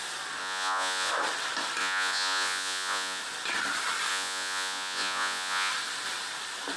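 Chicken pieces frying with ginger-garlic paste and ground spices in hot oil, sizzling with a steady hiss. A wooden spatula stirs them round the pan in irregular scraping strokes.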